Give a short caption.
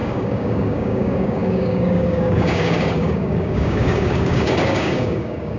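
Cabin noise of a 2010 MAN Lion's Classic CNG city bus under way.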